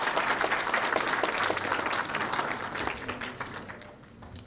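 Audience applauding, a dense patter of many hands that thins out and dies away about three and a half seconds in.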